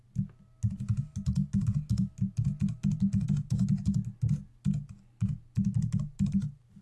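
Typing on a computer keyboard: a quick, uneven run of key clicks starting about half a second in, with a short pause near the end.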